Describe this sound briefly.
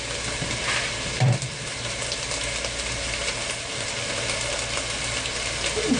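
Chopped apples sizzling steadily in rendered sausage fat in a skillet.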